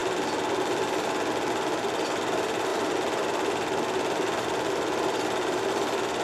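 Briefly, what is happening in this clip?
8mm film projector running steadily, its motor and film-advance mechanism making an even mechanical whir.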